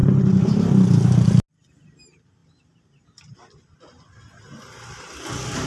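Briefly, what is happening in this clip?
Motorcycles passing on a road. One engine runs loud and steady.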